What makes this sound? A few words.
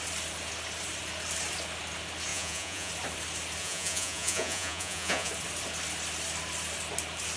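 dishes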